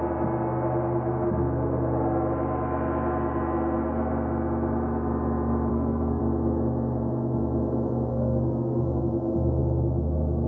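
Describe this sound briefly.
A 36-inch (90 cm) KI gong played continuously with a soft mallet: a sustained wash of many overlapping ringing tones.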